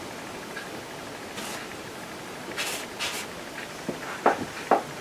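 Stiff bristle brush rubbing oil paint: a few short scratchy strokes, then two light knocks about four and a half seconds in.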